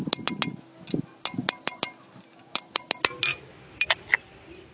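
Sharp metal clinks of a hammer tapping a steel bar held against the rotary shaft of a VST Shakti 130 DI power tiller, driving a bush into the rotary housing. There is a fast run of about six strikes at the start, then scattered taps, mostly in twos and threes.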